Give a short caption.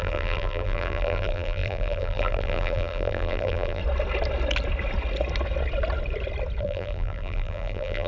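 Water rushing past an underwater camera housing alongside a moving boat's hull, with a steady drone from the boat's engine and propeller under the rush.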